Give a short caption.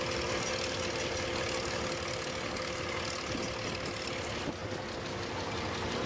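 1954 Cockshutt Model 40 tractor's six-cylinder engine idling steadily.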